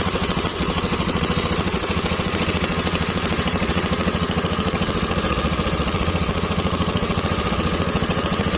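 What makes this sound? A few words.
motorcycle engine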